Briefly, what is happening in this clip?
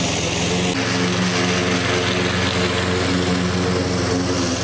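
Small lawn mower engine running steadily at constant speed.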